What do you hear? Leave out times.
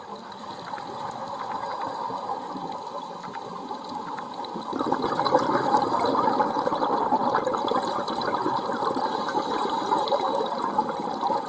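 Scuba diver breathing through a regulator underwater: a brief hiss on each inhalation and long gurgling rushes of exhaled bubbles, rising and falling in slow cycles.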